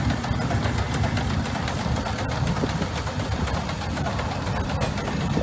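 Marion Model 21 steam shovel's machinery running while it works its loaded bucket: a steady low mechanical rumble with faint scattered knocks.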